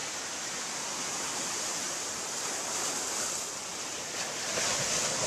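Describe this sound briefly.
Pacific Ocean surf breaking and washing up the shore in a continuous rush.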